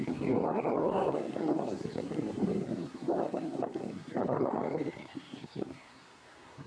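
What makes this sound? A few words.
wind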